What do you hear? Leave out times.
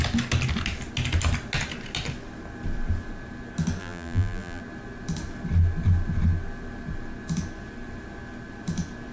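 Typing on a computer keyboard.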